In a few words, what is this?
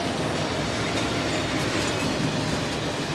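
freight train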